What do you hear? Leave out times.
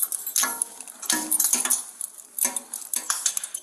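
Metal handcuffs clinking and clicking as they are unlocked and taken off a prisoner's wrists, with clothing brushing against the body camera.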